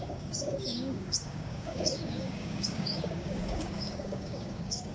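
Birds in a pigeon loft: short high chirps recurring every half second to a second, over low pigeon cooing.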